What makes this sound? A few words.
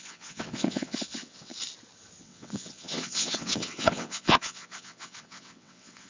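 digging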